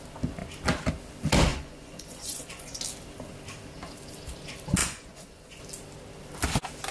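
Slices of raw corned beef dropped one by one into a plastic tub: a handful of short wet slaps and taps with quiet between them, the loudest about one and a half seconds in.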